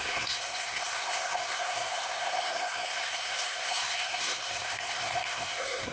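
Water running steadily from a bathroom basin mixer tap into the sink, splashing over hands being washed under the stream; the flow stops near the end.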